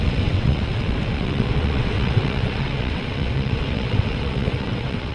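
Steady noise of wind and ocean surf around a boat, with the boat's engine running underneath.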